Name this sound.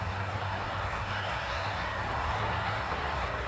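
road traffic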